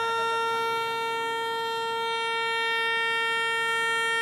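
Handheld compressed-air horn giving one long, steady blast at a single pitch: the start signal that sends the fishing boats off.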